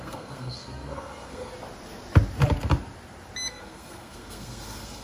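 An electric gooseneck kettle is set down on its base with a few heavy knocks, followed about a second later by a short beep.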